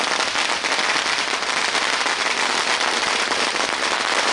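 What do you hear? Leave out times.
Strings of firecrackers going off in a dense, unbroken crackle of rapid pops.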